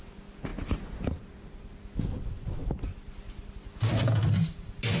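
Kitchen handling noises on a tiled countertop: a few light knocks and clicks, then two louder rustling, scraping bursts about four and five seconds in as the chopped garlic and ginger on a plastic cutting board and their container are handled.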